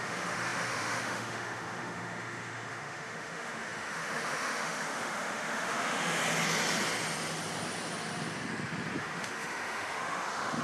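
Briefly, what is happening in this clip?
Road traffic on a busy street: a steady wash of tyre and engine noise as vehicles pass.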